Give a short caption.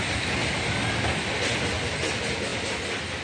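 A tractor pulling a sand-loaded tipping trailer over a rough dirt road: the engine running with the trailer rattling, fading slowly as it moves away.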